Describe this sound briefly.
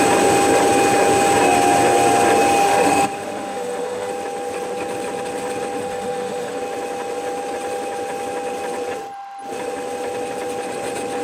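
Metal lathe running with a steady whine while the tool takes a facing cut across a steam-engine bearing block, a dense hiss of cutting.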